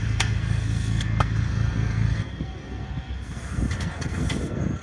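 A stunt scooter at a skatepark, over a steady low rumble that cuts off about two and a half seconds in. The scooter gives a sharp clack twice in the first part, then its wheels roll rough over the concrete near the end.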